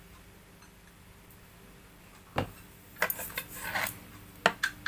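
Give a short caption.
Metal chopsticks being picked up and handled.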